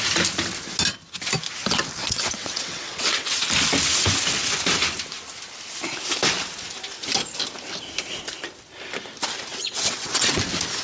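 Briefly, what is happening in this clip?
Hands-on work noise: irregular knocks, clatters and scraping as things are handled and moved about.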